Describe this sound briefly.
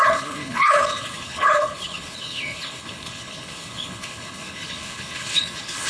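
Young Belgian Malinois barking in short, sharp, evenly spaced barks.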